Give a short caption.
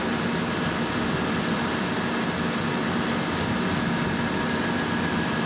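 Steady whir of running machinery, with a constant high whine over it and no change in level.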